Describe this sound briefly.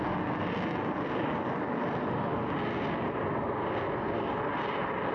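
F-35 Lightning II fighter in flight, manoeuvring, with steady, loud jet noise from its single F135 turbofan engine.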